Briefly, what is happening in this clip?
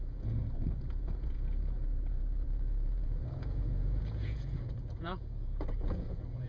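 Jeep Cherokee XJ's engine running at low speed with a steady low rumble as the Jeep crawls up a rock ledge, with occasional sharp knocks.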